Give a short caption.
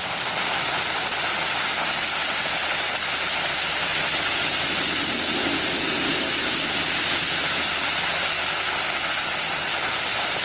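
Soda blaster hissing steadily as its jet of baking-soda media strips old paint off a car's painted sheet-metal panel.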